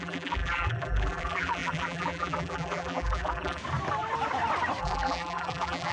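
A flock of free-range village chickens (ayam kampung) clucking and chattering, many short overlapping calls, with dull low thumps mixed in.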